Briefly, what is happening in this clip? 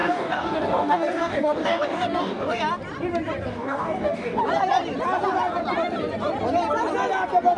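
A packed crowd of protesters and police talking and shouting over one another: a loud, unbroken babble of many voices in an uproar.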